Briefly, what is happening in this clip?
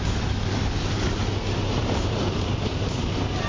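Small airplane's engine droning steadily, heard from inside the cabin in flight, with muffled voices over it.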